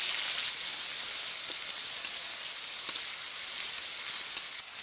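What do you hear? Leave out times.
Spice paste (onion, garlic and green chili) frying in hot oil in an aluminium kadai, with a metal spatula scraping and clicking against the pan as it is stirred.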